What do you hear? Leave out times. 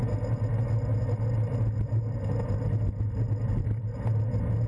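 Bicycle riding noise picked up by a handlebar-mounted GoPro Hero 2 in its housing: a loud, steady low rumble of wind on the microphone and road vibration from the tyres and handlebars.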